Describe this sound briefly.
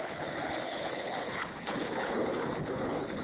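Skateboard wheels rolling over rough asphalt.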